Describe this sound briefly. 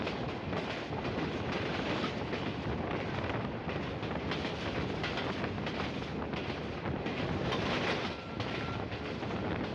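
Express passenger train running fast, heard from an open coach door: a steady rumble of wheels on rail, with clattering over rail joints and points.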